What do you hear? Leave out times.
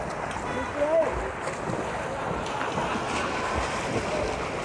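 Swimmers splashing in a pool amid poolside crowd noise, with wind on the microphone.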